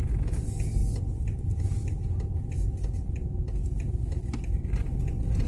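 Car cabin: steady low engine and road rumble as the car turns a corner at low speed, with faint light ticking.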